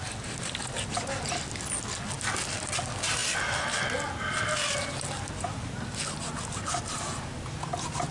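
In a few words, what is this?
rooster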